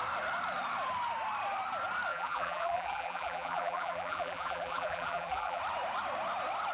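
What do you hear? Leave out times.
Several police sirens sounding together.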